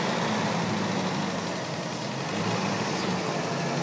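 1975 Toyota Hilux engine running and revved lightly, its pitch rising and falling gently a couple of times.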